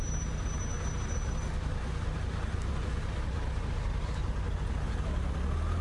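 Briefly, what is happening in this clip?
Honda Gold Wing GL1500's flat-six engine running at low speed in slow traffic, a steady low rumble heard from the bike itself.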